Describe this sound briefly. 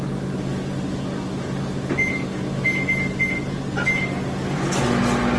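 Microwave oven being set to melt butter: several short keypad beeps.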